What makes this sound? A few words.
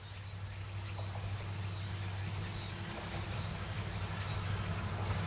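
insects, diesel railcar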